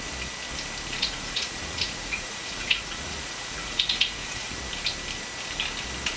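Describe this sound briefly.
Tap water running in a thin stream over fingers and a small object held under the faucet, with irregular small splashes and drips.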